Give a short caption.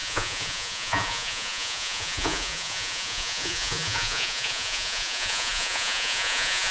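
Chicken pieces and potato cubes sizzling in an oiled wok over high gas heat, just splashed with rice wine.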